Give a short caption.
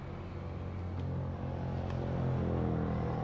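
A motor vehicle engine drones steadily.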